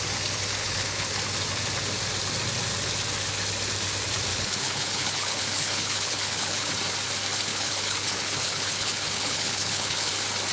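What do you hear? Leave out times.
Steady hiss-like background noise with a low hum underneath, no clear animal calls or distinct events.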